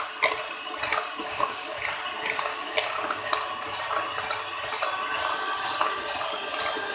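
Electric hand mixer running steadily, its wire beaters whipping eggs, sugar and emulsifier in a plastic bowl, with scattered short clicks over the motor's hum.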